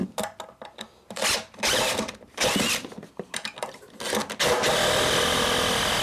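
Cordless drill run in several short stop-start bursts, then held on steadily for the last couple of seconds.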